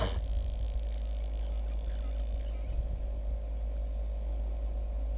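Blue wildebeest snorting twice, each a short sharp blast of breath through the nose, about five and a half seconds apart, over a steady low rumble.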